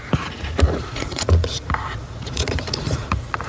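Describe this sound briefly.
Handling noise from wiring and plastic parts being moved about: scattered clicks and taps.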